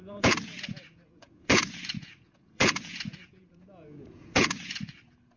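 RPK light machine gun fired in single shots: five separate loud reports about a second apart, with a longer pause between the third and fourth, each followed by a short ringing echo.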